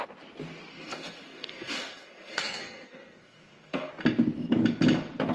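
Handling noise around a snowmobile's open chaincase: a sharp click, then scattered light clinks and knocks. About three and a half seconds in comes a denser run of knocks and rattles.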